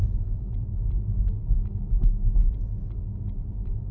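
Tyre and road rumble inside a Tesla electric car's cabin as it drives along a street, with a faint regular ticking, about three ticks a second.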